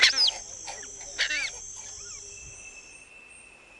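Forest wildlife sounds: a steady high-pitched insect drone, with a run of rapid chirping calls at the start and another about one and a half seconds in. The drone cuts off about three seconds in, leaving a faint thin whine.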